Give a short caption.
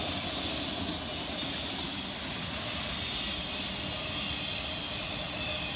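Mixed freight cars (autoracks, tank cars and boxcars) of a freight train rolling past close by: a steady, loud rumble of wheels on rail.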